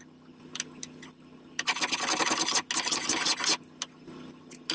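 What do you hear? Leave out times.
A spokeshave and a file worked by hand along a walnut rifle stock.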